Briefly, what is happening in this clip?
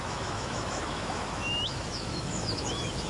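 Outdoor wetland ambience: a steady background hiss with several small birds chirping and giving short whistled calls throughout.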